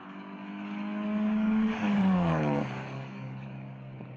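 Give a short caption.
Rally car engine accelerating hard towards the listener.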